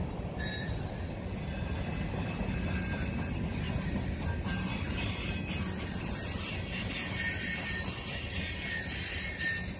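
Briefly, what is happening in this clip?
Freight cars of a Union Pacific manifest train rolling past on the rails, a steady low rumble of wheels on track.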